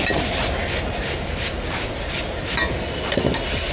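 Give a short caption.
A metal ladle scraping and clanking against a wok over a steady sizzle as food is stir-fried and tossed.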